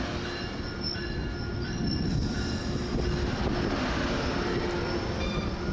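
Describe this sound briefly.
Metrolink commuter train arriving, its cars rumbling while the steel wheels and brakes squeal in high sustained tones that shift in pitch.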